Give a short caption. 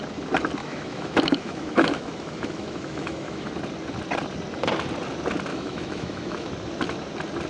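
Steady rolling noise with a faint steady hum, broken by irregular sharp clicks and knocks from a homemade camera mount jolting as it moves along a concrete sidewalk.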